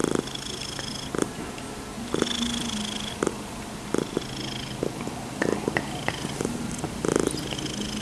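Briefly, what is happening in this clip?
Maine coon cat purring softly.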